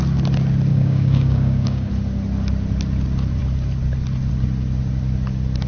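Light single-engine propeller plane's piston engine running with a steady low drone, a little louder a second or two in.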